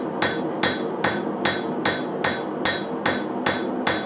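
Hand hammer striking red-hot thin knife steel on a steel anvil in a steady rhythm of about two and a half blows a second, each blow with a short metallic ring. It is forging the edge bevel of a Scandinavian-style knife blade.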